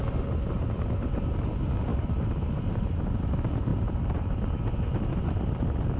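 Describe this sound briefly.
Bass boat running flat out at about 32 mph: steady outboard motor noise under heavy wind buffeting on the microphone.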